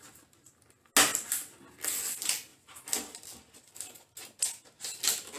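Cured epoxy resin strip being prised and peeled free of its plastic mold strips: a run of irregular sharp cracks and snaps, the loudest about a second in.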